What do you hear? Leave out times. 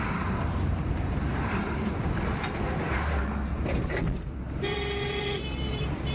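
Highway traffic heard from inside a moving car: steady engine and road rumble with vehicles passing close by, and repeated vehicle horns.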